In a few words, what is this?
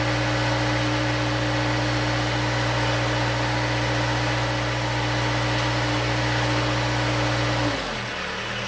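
tracked vehicle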